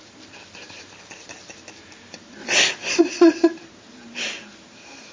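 Soft rustling of a small dog wriggling on its back on carpet while a foot scratches its belly, then about halfway through a breathy burst and three quick chuckles from a person, with another breath shortly after.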